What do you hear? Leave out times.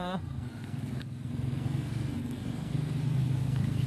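Gemblong dough balls sizzling in hot oil in an iron wok over a low flame, over a steady low rumble. A few sharp clicks are heard.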